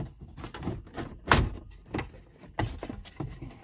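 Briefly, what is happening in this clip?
Plastic instrument-cluster bezel of a Ford F-150 dash being pried off with a trim pry tool: an irregular run of clicks and snaps as the retaining clips let go.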